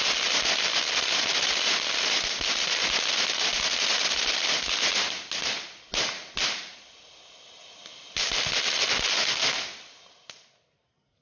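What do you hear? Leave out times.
Triangle fountain firework crackling loudly, a dense, rapid popping like a string of tiny firecrackers as it throws out crackling sparks.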